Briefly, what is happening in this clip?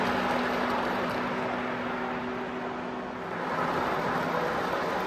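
Large-scale model diesel locomotive hauling hopper wagons along the layout track.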